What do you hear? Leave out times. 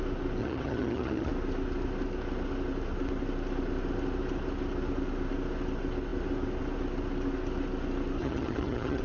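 Fishing boat's engine running steadily while trolling, an even drone with a constant low hum that does not change.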